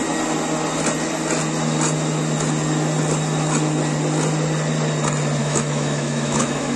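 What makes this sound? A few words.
motor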